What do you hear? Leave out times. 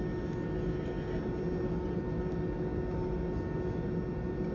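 Airliner cabin noise inside an Airbus A320neo taxiing: the steady rumble and hum of its Pratt & Whitney PW1100G geared turbofan engines at taxi power.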